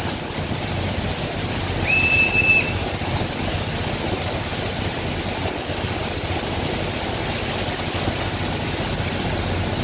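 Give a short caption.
Passenger river boat underway, heard from on board.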